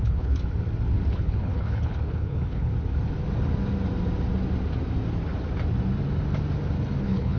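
Off-road vehicle's engine running at low revs while crawling down a large rock ledge, its pitch rising and falling slightly.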